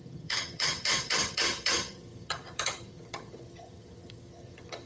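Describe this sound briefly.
Quick sharp metal-on-metal taps at the lathe's lantern tool post.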